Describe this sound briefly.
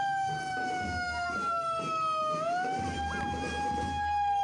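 Siren wailing.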